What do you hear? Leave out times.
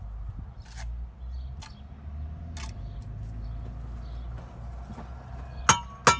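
Bricklaying work.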